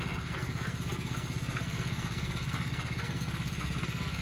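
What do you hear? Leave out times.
Small engine running steadily at a constant speed, with no change in pitch or level.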